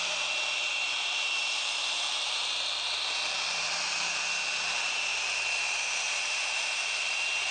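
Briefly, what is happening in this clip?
SPTA 15 mm dual-action polisher running steadily with an orange foam pad on a car's door paint: an even electric whine over the hiss of the pad working the paint.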